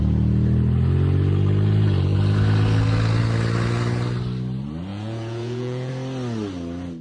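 Toyota SUV's engine accelerating, its pitch climbing steadily with a brief dip of a gear change about one and a half seconds in. Later the revs rise, hold and fall away, and the sound cuts off abruptly just before the end.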